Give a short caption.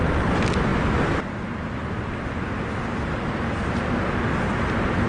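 Steady outdoor rumble and hiss with no clear single source.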